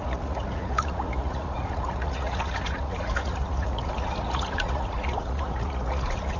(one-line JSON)
{"title": "Fisksätra Holme - Sur le bord de l'ïle", "date": "2013-04-30 13:34:00", "description": "Sur le bord de l'île, on entend toujours en fond les voitures. Parfois aussi des bateaux et régulièrement le train.", "latitude": "59.30", "longitude": "18.25", "altitude": "9", "timezone": "Europe/Stockholm"}